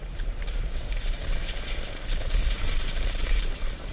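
Dogsled running fast over packed snow: the runners scrape and hiss and the sled rattles and crackles, over a steady low rumble.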